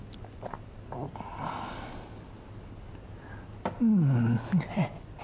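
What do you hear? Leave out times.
A man's breathy sighs and exhalations.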